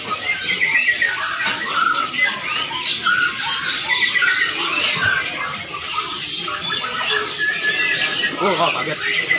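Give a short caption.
Several parrots calling at once: a continuous jumble of shrill squawks and chirps.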